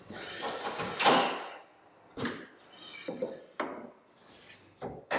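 Pine balusters and fillets being handled and set into a handrail channel: a loud scrape of timber on timber about half a second in, then a few sharp single wooden knocks.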